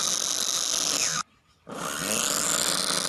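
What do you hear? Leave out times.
Small DC hobby motor driving a matchbox toy tractor, running with a steady whine.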